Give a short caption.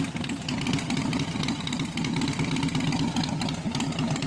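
Harley-Davidson Fat Bob's V-twin engine, fitted with a Screamin' Eagle Stage IV kit and Vance & Hines Big Shot Staggered exhaust, idling with a loud, rapid, uneven pulsing beat.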